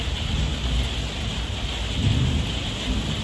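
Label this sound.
rain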